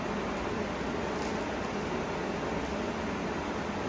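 A steady, even hiss, with a few faint light clicks as fittings are handled at the pipe end.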